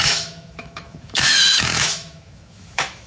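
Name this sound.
impact wrench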